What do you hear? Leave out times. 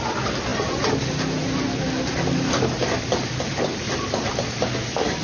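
Chicken pieces and whole tomatoes sizzling in hot oil in a metal karahi, with a long metal ladle scraping and knocking against the pan many times as the food is stirred.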